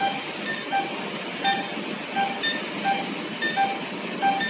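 Medical monitor beeping in a steady rhythm: a lower beep roughly every three-quarters of a second, interleaved with a higher beep about once a second.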